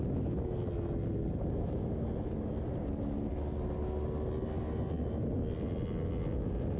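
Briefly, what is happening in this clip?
Yamaha sport motorcycle's engine heard from on board as it is ridden. Its pitch falls and rises again several times as the rider eases off and accelerates through the bends, under a heavy rush of wind on the microphone.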